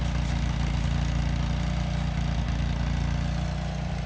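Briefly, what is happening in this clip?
An engine idling steadily: a low, even hum.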